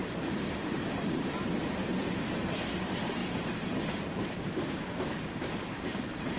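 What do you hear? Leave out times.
Freight train of covered hopper cars rolling past at steady speed: a continuous rumble of steel wheels on rail, with two stretches of rapid clicking as the wheels cross rail joints.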